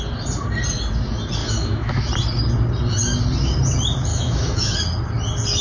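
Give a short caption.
GEC CS/78/Q 1400mm ceiling fan running.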